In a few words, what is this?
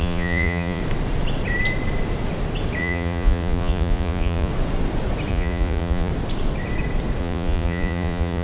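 bird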